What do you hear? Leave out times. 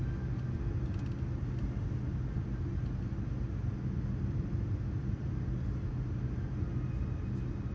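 Steady low rumble and hum inside the cabin of a Boeing 787-9 airliner on the ground just after landing, its engines running at low power.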